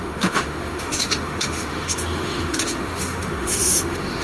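Light clicks and taps of small metal camping gear being handled on a table: a brass gas lantern and gas cartridges being picked up and set down. There is a short scrape near the end.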